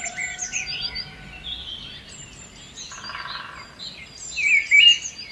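Several birds chirping and calling: high, thin, short chirps overlapping with warbling calls, with a louder run of calls near the end.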